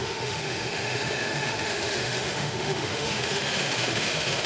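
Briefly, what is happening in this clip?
Miniature ride-on train approaching and passing, its engine running and the cars rolling on the track, growing steadily louder.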